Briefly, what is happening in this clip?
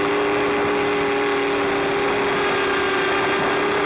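Electric motors and propellers of an FPV quadcopter whining steadily, heard up close from onboard. The pitch rises and dips a little as the throttle changes.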